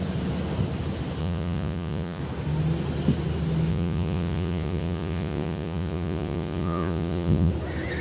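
Vehicle engine idling, a steady low hum, with a couple of soft thumps about seven seconds in and two brief high chirps near the end.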